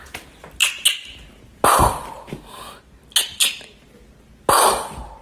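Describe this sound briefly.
A person making short mouth gunshot sounds at a kitten, about eight shots.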